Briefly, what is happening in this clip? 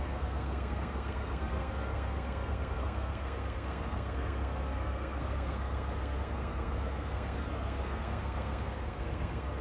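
Diesel passenger train running at the platform, loud with a steady low engine hum.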